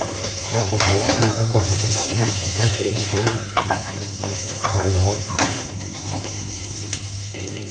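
Whole boiled potatoes frying in spiced mustard oil in a steel kadai: sizzling, with irregular clicks and knocks as they are stirred against the pan, over a steady low hum.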